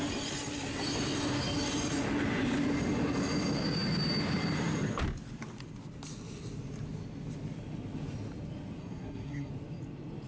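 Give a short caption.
Double-stack intermodal freight cars rolling past on steel wheels, with high wheel squeal over a steady rumble and clatter of the rail joints.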